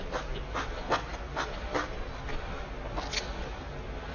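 Close-up eating sounds: chewing and moist mouth smacks, with clicks of chopsticks as a steamed dumpling is picked up, coming as a quick run of sharp clicks in the first two seconds and another a little past three seconds. A low steady rumble sits underneath.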